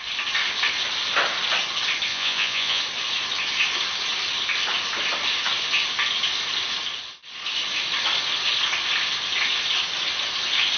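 Pork ribs frying in a pan, a steady sizzle with scattered crackles and pops. It cuts out for a moment about seven seconds in.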